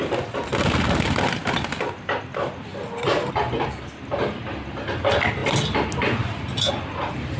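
Hill myna bathing in an enamel pot of water: a loud burst of splashing and wing-fluttering about half a second in, then scattered smaller splashes and knocks against the pot.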